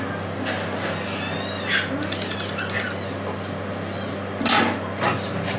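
Several short, high-pitched wavering calls from a pet, over a steady low hum, with a sharp click about four and a half seconds in.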